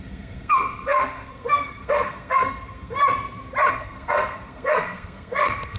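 Doberman puppy barking repeatedly at deer across a fence: a steady run of short, sharp barks, about two a second, starting about half a second in.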